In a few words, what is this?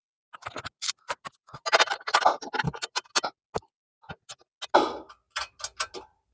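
metal bracket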